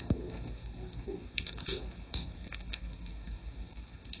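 Small plastic Lego pieces clicking and ticking as they are handled and pressed together, with one sharp click about two seconds in and a few light ticks near the end.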